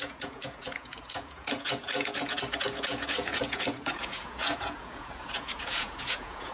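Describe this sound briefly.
A wood chisel snapping off thin slices of pitch pine left between saw kerfs in a beam, making a run of irregular sharp cracks and snaps of splitting wood. The blade scrapes along the bottom of the notch.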